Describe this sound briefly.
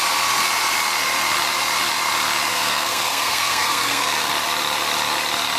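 Corded reciprocating saw running continuously, its wood/demolition blade sawing through thick bush roots down in the soil.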